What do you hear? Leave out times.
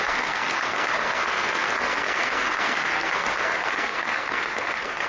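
Audience applause.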